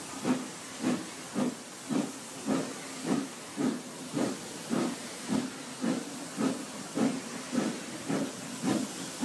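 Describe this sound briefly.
Steam locomotive No. 85 Merlin, a three-cylinder compound 4-4-0, working along at an even pace.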